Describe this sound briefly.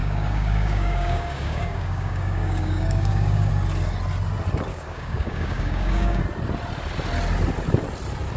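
Loaded Hyundai dump truck's diesel engine running under load as it drives over rough field ground. The deep engine rumble swells and eases several times, with a thin steady whine above it.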